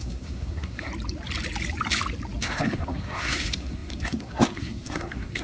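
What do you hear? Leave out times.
Shallow muddy water splashing and sloshing irregularly as a person wades in it and moves leafy branches through it.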